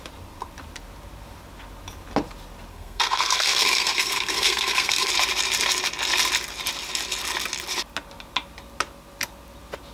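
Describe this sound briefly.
Granola poured from a glass jar onto a bowl of yogurt.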